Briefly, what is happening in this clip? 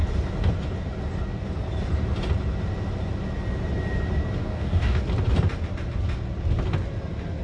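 Scania bus engine working hard, heard from inside the saloon: a loud thrash whose pitch steps up and down a few times as the bus pulls and changes gear.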